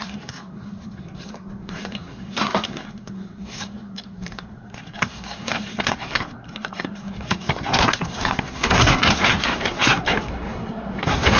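Handling noises from a small plastic RC truck body and transmitter: scattered clicks and taps of hard plastic with some crinkling. They come thicker and louder from about eight seconds in, as the shell is set back onto the chassis.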